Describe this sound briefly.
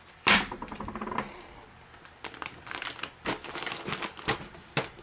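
Plastic packaging crinkling and rustling as a bagged jersey is handled.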